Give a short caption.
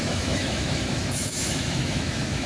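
Double-stack intermodal well cars rolling past on steel rails: a steady deep rumble with wheels clicking over the rail joints, and a few brief high squeals from the wheels.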